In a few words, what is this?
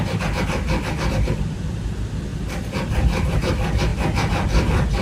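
pastel pencil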